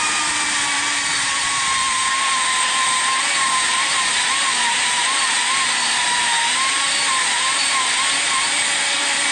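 Pneumatic die grinder spinning at high speed, cutting the cast-iron valve pocket of a big-block Chevy oval-port head: a steady high whine over a hiss of air and metal, its pitch dipping and wobbling as the bit bites. It stops suddenly near the end.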